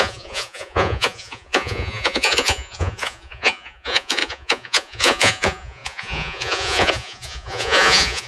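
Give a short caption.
Metal pry tool working around the edge of an all-in-one PC's LCD panel to free it from its frame: many sharp clicks and snaps, with stretches of scraping and rubbing in between.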